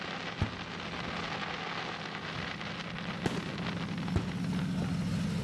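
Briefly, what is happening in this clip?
Aerial firework shells bursting.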